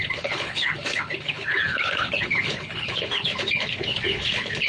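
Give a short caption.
A flock of young chickens peeping and cheeping continuously while they feed, with many quick pecking taps and scuffles mixed in.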